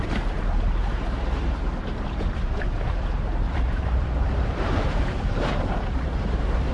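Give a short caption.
Wind buffeting the microphone over choppy sea, with waves washing against a wooden outrigger fishing boat.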